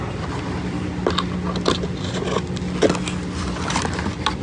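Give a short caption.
Cardboard box and toy packaging being handled and rummaged through.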